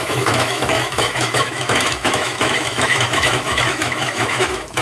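Mushroom roast sizzling in a pan while a metal ladle stirs and scrapes it, with many small clicks and a steady low hum underneath. The sound cuts off abruptly near the end.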